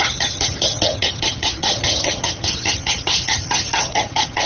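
Round rhinestones rattling in a plastic diamond-painting sorting tray as it is shaken back and forth, faint even clicks about five times a second, the stones settling into the tray's grooves.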